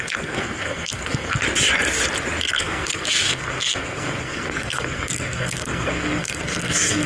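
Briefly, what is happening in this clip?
Close mouth sounds of someone eating rice and curry by hand: wet chewing and lip smacks, with many short sharp clicks scattered irregularly throughout.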